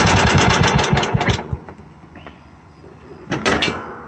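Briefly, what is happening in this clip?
Simplicity Regent lawn tractor's newly swapped engine running steadily.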